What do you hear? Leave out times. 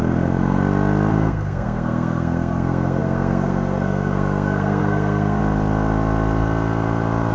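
Yamaha XSR 125's single-cylinder four-stroke engine through its stock exhaust, heard from the rider's seat.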